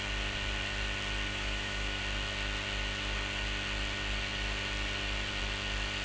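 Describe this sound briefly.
Steady electrical mains hum with a low buzz and background hiss, unchanged throughout.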